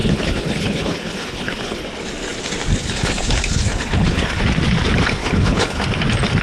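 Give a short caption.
Mountain bike riding down a leaf-strewn dirt trail: wind buffeting the microphone and tyre noise over the ground, with frequent rattles and clicks from the bike over bumps.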